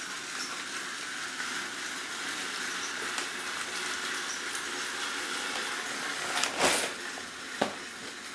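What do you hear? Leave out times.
Toy trains being handled, with a few sharp clicks and knocks.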